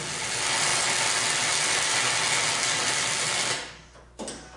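Grinder grinding out a weld on steel: a loud, steady, hissing grind that stops abruptly just before three and a half seconds in, followed by a single knock.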